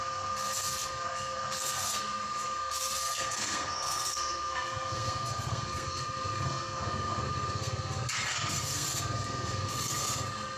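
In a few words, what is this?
angle grinder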